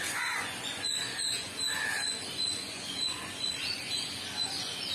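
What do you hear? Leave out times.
A crow cawing several times.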